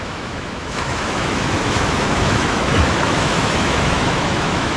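A steady rushing noise, like wind or running water, that swells about a second in and holds.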